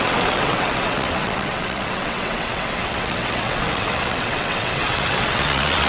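Engine of a Ford-chassis fire department utility truck running as it rolls slowly past, its low hum growing louder near the end, over steady city traffic noise.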